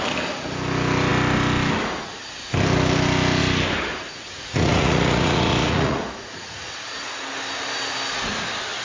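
Electric demolition hammer with a chisel bit hammering in three runs of about a second and a half each, prying red oak strip flooring up off the plank subfloor. After the third run a quieter steady hum carries on.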